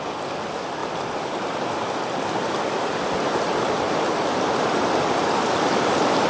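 Fast river riffle rushing over rocks: a steady wash of water that grows gradually louder.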